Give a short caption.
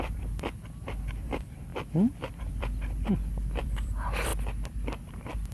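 Close-miked eating sounds: a person chewing a mouthful of raw young jengkol and side dishes eaten by hand, with many sharp wet mouth clicks and crunches.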